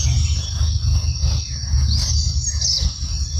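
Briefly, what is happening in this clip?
Forest ambience: many short bird chirps scattered throughout over a steady high-pitched insect drone, with a steady low rumble underneath.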